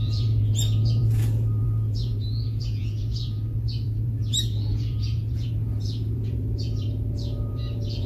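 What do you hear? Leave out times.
Small songbirds chirping rapidly and continuously, many short overlapping calls, with a steady low hum underneath.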